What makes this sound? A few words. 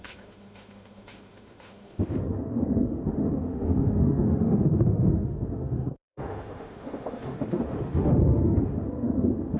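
thunder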